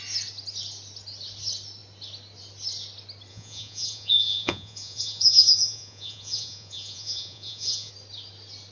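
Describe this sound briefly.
Dawn chorus of many songbirds chirping and trilling together without a break.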